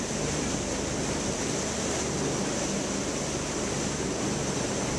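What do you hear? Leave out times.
Rushing water from a ship's wake and wind on the microphone, over a steady low drone from the vessel's engines.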